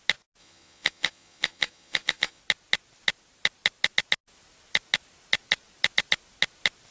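Smartphone keyboard tap clicks: about two dozen short, crisp clicks in an uneven typing rhythm as a text message is typed, with dead silence between them. Right at the end a soft piano note comes in.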